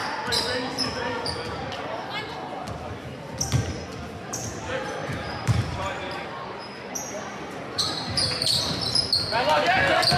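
Basketball bouncing on a hardwood gym floor a few separate times, with short high sneaker squeaks, in a large echoing hall with crowd chatter behind. The squeaks grow busier near the end as play starts up again.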